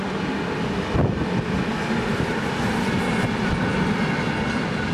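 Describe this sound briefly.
Czech Railways class 460 electric multiple unit running through the station.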